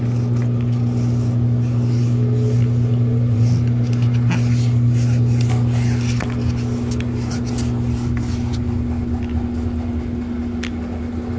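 Plastic lint filter of a top-load washing machine being handled, with light scratching and ticks as lint is picked off its mesh and a sharp click about six seconds in, over a steady low hum.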